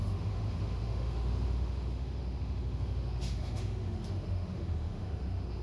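Scania N230UD OmniCity double-decker bus heard from inside while under way: a steady, loud low diesel engine and drivetrain rumble whose note slowly rises and falls. There are a few brief rattling clicks about three and a half seconds in. The uploader calls the bus very tired.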